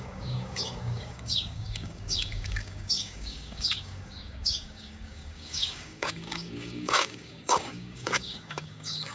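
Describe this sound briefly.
Small birds chirping in short, repeated calls.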